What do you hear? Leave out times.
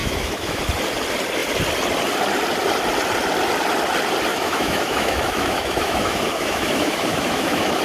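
Shallow river rushing steadily over rocks and small rapids, with a low, irregular rumble underneath.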